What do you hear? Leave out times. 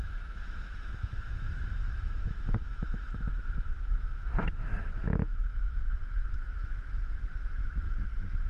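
Water running and splashing over a rock shelf at the top of a waterfall, with gusty wind rumbling on the microphone and a steady high drone of cicadas.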